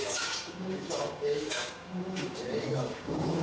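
Men's voices talking and calling out to each other indistinctly, in short broken phrases.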